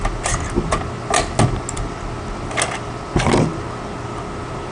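Handling noise: about six irregular sharp clicks and clacks of hard parts knocked and moved. Two louder ones come about one and a half seconds in and three and a half seconds in.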